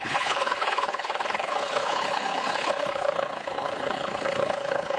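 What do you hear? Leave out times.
Makita reciprocating saw cutting through a wooden board.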